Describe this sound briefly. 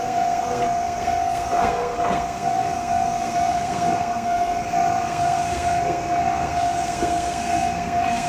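A 205 series 1100-subseries electric train rolls slowly along a curved platform, giving a steady high-pitched squeal and light clicks over the rail joints.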